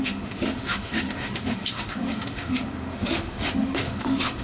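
Close-up chewing of a mouthful of food: wet smacking with crisp crunches and clicks several times a second, irregular.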